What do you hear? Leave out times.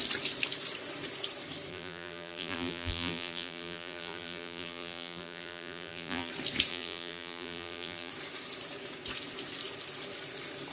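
Bathroom tap running steadily into a sink.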